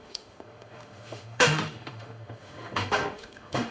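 A metal saucepan set down with a loud clang about one and a half seconds in, followed by a few lighter clatters of cookware.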